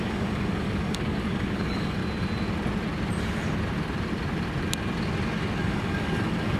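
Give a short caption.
Trams and road traffic moving through a city intersection, with a steady traffic din that swells as a tram passes.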